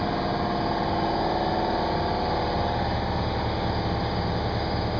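Air compressor running steadily, a constant motor hum with no let-up.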